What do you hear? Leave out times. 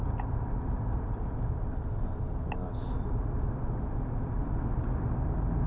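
Truck running on the road, heard from inside the cab: a steady low engine and road rumble, with a few faint, short ticks now and then.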